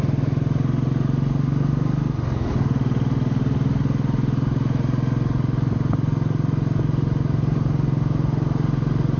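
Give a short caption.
Royal Enfield Classic 350's single-cylinder engine running at a steady cruise.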